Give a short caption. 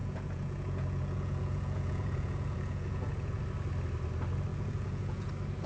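Diesel engine of a JCB 3DX backhoe loader running steadily as the backhoe digs and loads soil, with a few sharp knocks from the working arm and bucket.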